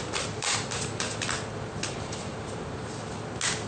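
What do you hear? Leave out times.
A deck of tarot cards shuffled by hand.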